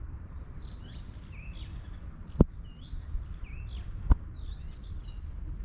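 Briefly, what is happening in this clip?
A songbird singing in short repeated sweeping phrases over a steady low outdoor rumble.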